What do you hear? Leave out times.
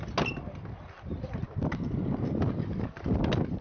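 Stunt scooter and skateboard wheels rolling on concrete, with a rumble that rises and falls.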